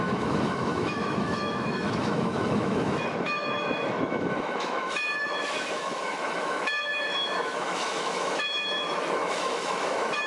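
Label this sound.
steam locomotive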